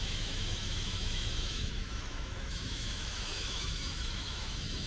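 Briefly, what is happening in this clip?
City street ambience.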